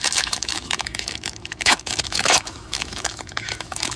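Foil trading-card pack wrapper being torn open and crinkled in the hands: a run of crackling rustles, with a couple of sharper crackles about halfway through.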